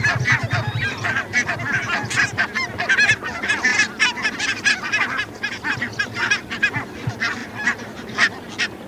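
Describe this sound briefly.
A flock of greylag geese calling.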